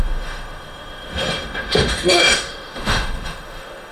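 A few light clinks and knocks of hard objects being handled, a couple around the middle and one near the end, over a low rumble in the first second.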